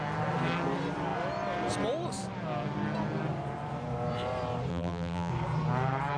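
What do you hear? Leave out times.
Rallycross cars racing on the circuit, their engines revving up and down through the gears as they accelerate and brake for the corners.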